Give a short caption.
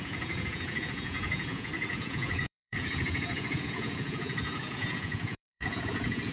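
Road traffic crossing a railway level crossing: motorcycles and small motor vehicles running and passing, with voices among them. A faint high pulsing sound runs over the engine noise.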